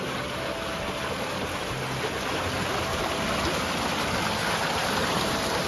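Water rushing along a narrow concrete irrigation channel: a steady hiss of flowing water that grows a little louder.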